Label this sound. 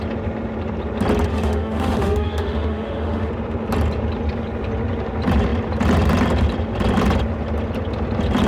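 excavator engine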